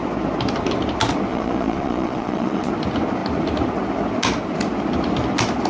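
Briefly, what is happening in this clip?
Typing on a computer keyboard.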